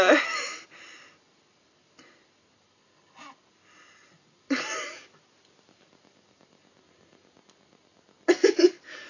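A woman laughing in a few short bursts, several seconds apart, with quiet breathy pauses between them.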